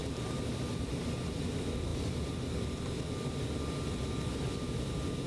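Steady cabin rumble of an Embraer 195 jet airliner on the ground after landing, heard from a seat by the wing: the turbofan engines running and the airframe rumbling as it rolls, with a faint steady whine above.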